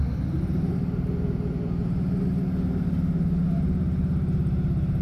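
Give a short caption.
Class 156 Super Sprinter diesel multiple unit heard from inside the carriage.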